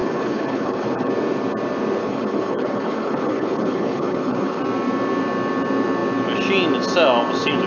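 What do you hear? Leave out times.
Craftsman torpedo-style kerosene heater running.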